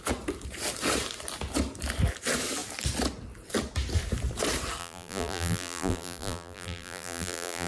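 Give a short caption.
Hands stretching, pulling apart and squeezing a large lump of glossy slime mixed with clay, giving dense runs of small sticky crackles and clicks as it tears and its air pockets pop.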